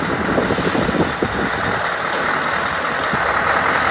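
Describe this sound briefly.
Scania R164 truck's V8 diesel engine running as the hooklift truck pulls up.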